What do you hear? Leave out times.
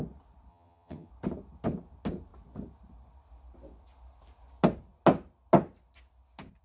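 Mallet blows on a solid oak workbench, driving its freshly glued joints together: scattered knocks.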